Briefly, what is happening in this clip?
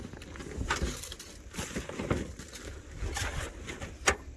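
Camping gear being handled and unloaded from a pickup truck's bed: irregular knocks, thumps and rustling of bags and equipment.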